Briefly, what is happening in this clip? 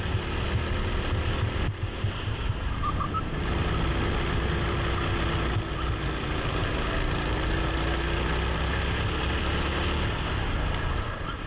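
Racing kart engine heard onboard, revving up along the straights and falling in pitch several times as the driver lifts off for corners.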